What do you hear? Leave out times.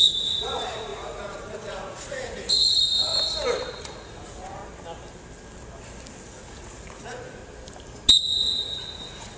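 Referee's whistle blowing short, shrill, trilling blasts, about seven of them spread through the bout, with shouting voices between them.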